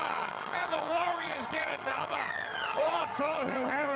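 Excited male television commentary calling a passing move in a rugby league match, the voices rising and sliding in pitch. A steady low tone starts near the end.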